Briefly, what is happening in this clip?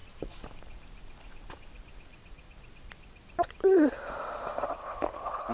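A man in a trance grunting, breathing hard and groaning, not speaking, as the spirit said to possess him is sent away.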